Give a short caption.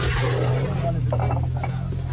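Soroto forced-action mortar mixer running: a steady motor hum with the paddles scraping and churning the mix.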